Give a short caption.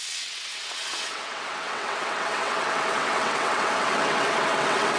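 PET bottle blow moulding machine running with a steady mechanical hum and hiss.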